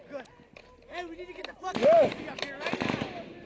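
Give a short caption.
Close-range rifle fire in a firefight.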